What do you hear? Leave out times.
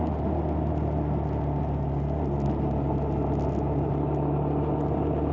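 Engine of a moving road vehicle running steadily with road noise.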